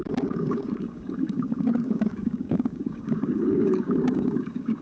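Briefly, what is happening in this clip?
Muffled underwater rumble of water surging around a waterproof compact camera's housing and microphone in a strong current, rising and falling unevenly, with scattered sharp clicks.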